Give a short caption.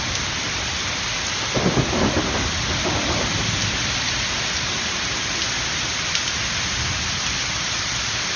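Heavy thunderstorm downpour.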